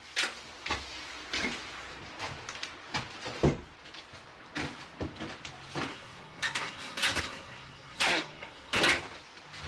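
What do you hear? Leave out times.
Irregular knocks, taps and clatter of building work as tools and materials are handled and struck, some hits sharp and loud, coming at uneven intervals.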